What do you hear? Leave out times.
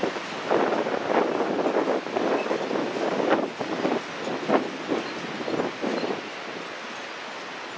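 Footsteps clanking and rattling on the metal deck of a suspension bridge.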